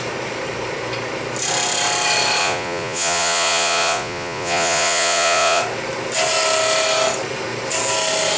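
Wood lathe running with a steady hum while a hand-held turning tool cuts into a spinning square glued-up block, rounding it down in five rough scraping passes of about a second each, starting about one and a half seconds in.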